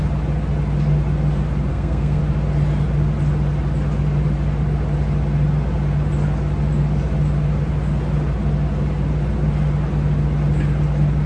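Window air-conditioning unit running with a steady low hum.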